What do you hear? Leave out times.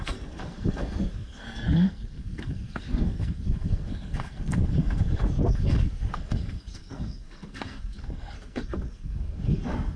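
Camera handling and wind rumble on the microphone with scattered knocks of feet and hands on timber formwork as someone climbs down.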